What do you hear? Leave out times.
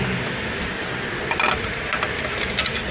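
A handful of light clicks and knocks as a Toyota 1GR-FE V6's valve cover is worked loose and lifted off the cylinder head.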